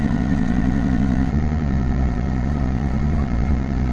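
Narrowboat's inboard diesel engine running steadily under way. Its even low note turns rougher and less regular about one and a half seconds in.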